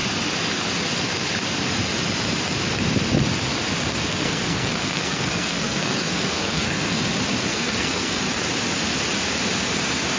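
Steady hiss of heavy rain, with a brief low bump about three seconds in.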